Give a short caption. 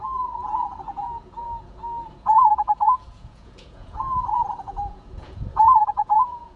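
Zebra dove (perkutut) cooing.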